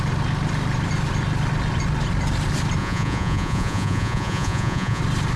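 An engine running steadily, giving a low, even drone.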